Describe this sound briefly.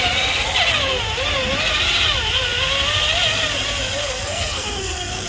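Electric motors and gearing of radio-controlled scale crawler trucks whining, the pitch rising and falling with the throttle.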